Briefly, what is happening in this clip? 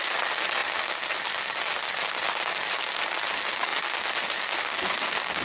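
Steady rain pattering on the fabric canopy over a small boat and on the river around it.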